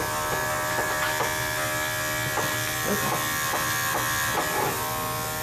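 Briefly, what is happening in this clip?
Electric dog-grooming clippers running steadily with a buzzing hum as a matted coat is shaved down.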